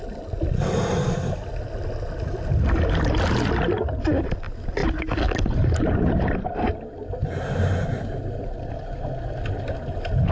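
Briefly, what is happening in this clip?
Scuba diver breathing through a regulator underwater.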